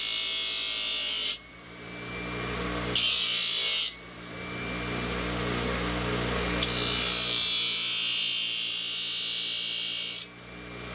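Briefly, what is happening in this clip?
Handheld power tool working down hoof horn.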